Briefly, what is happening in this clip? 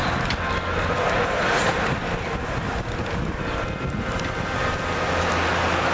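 Road traffic: car engines passing, their hum coming and going several times, over a steady hiss of wind on the microphone.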